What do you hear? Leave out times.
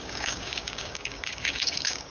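Dry pigeon pea pods snapping and crackling as they are picked by hand from the bush.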